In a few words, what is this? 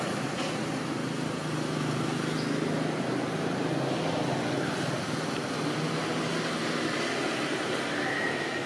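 traffic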